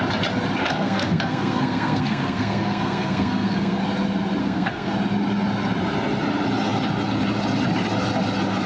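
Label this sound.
excavator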